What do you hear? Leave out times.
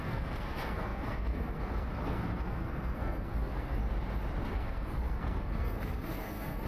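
Container flat wagons of a long freight train rolling past: a steady rumble and clatter of wheels on the rails, with brief sharp high-pitched wheel sounds now and then.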